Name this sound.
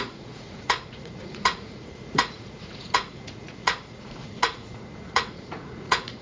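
metronome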